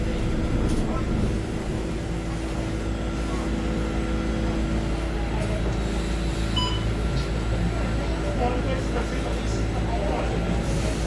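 Cabin noise inside an ST Engineering Linkker LM312 electric bus on the move: a steady low road rumble under a constant hum, with faint voices and one short beep a little past halfway.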